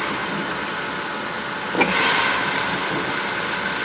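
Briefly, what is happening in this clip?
Masala sizzling in hot oil in a steel pot as chopped carrots and potatoes are added, with a few soft knocks.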